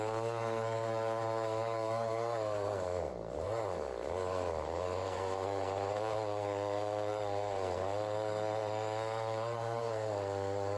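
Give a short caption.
Vintage 68cc Lombard two-stroke chainsaw held at full throttle while cutting down through a large log round.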